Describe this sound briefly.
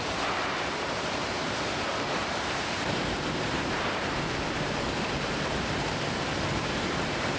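Steady, loud din of a crate-handling conveyor line running, an even rushing noise with no distinct knocks.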